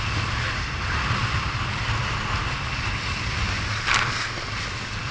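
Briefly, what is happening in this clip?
Wind buffeting the microphone over a steady rushing hiss of water and spray along the hull of a Laser 2 sailing dinghy moving fast.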